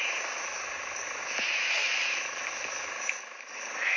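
Steady hiss of background noise from the recording, swelling a little a couple of times, over a faint low hum.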